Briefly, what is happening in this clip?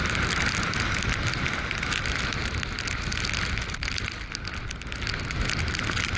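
Wind-driven rain hitting the camera and the hiker's waterproof: a dense stream of sharp drop impacts over a steady hiss, with wind noise rumbling on the microphone.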